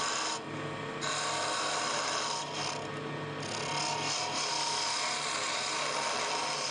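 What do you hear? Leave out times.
Wood lathe running with a steady low hum while a gouge cuts the spinning spindle blank, a loud rushing hiss of shavings. The cutting stops and restarts many times as the tool is lifted off and set back on.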